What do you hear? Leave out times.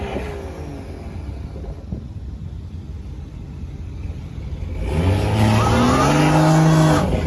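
BMW 1 Series hatchback engine being revved while the car is held in traffic.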